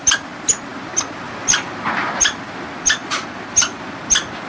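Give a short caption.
A squirrel calling.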